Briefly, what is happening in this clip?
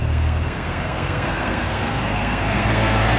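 Intercity coach's engine running as the bus moves through the terminal.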